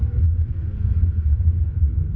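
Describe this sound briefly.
Toyota 86 rally car's flat-four engine being driven hard on a gravel stage, its revs repeatedly climbing and falling back as it accelerates and changes gear, heard from the car's rear under a heavy low rumble of road and wind noise. Scattered sharp ticks of gravel hitting the car.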